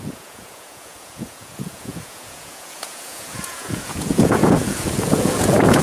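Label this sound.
wind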